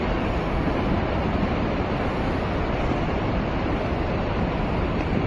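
Earthquake-triggered rockfall sliding down a mountainside: a steady, continuous rumble of falling rock and debris with no separate impacts standing out.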